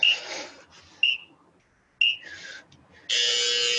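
Workout interval timer counting down: three short beeps a second apart, then a long steady buzzer starting about three seconds in, marking the end of the Tabata work interval.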